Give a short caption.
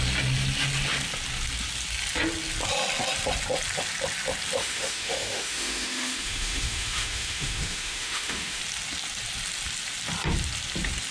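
Steak, peppers and onions sizzling on a Blackstone flat-top griddle, with metal spatulas scraping and clacking on the steel plate as the food is stirred. The clacks come irregularly throughout.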